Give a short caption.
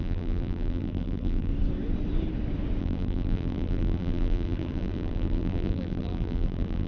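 Airflow buffeting the action camera's microphone in flight under a tandem paraglider: a steady, loud rush of wind noise, with a faint wavering tone drifting up and down through it.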